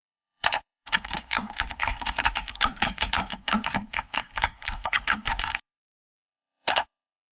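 Typing on a computer keyboard: a fast run of key clicks for about five seconds, with a single click shortly before it and another about a second after it stops.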